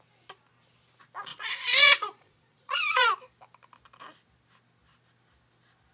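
Young baby giving two short fussing cries, about a second and a half and three seconds in, the second falling in pitch.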